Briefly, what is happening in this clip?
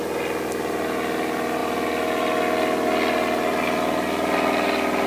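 Small propeller airplane flying past, its engine giving a steady drone.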